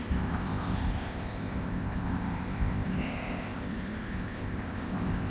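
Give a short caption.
Steady low rumble of road traffic on an elevated road overhead.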